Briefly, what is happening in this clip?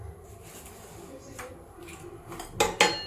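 Stainless steel kitchenware clinking: a few light clicks.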